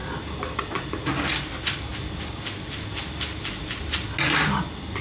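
An expanding plastic sphere toy (Hoberman-style) being worked in the hands: a rapid run of light plastic clicks as its hinged struts slide, then one louder burst of noise about four and a half seconds in.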